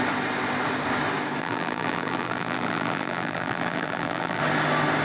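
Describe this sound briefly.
Stainless-steel cashew grinding machine with a hopper running steadily while cashew nuts are fed through it, giving a constant high whine over a steady low hum.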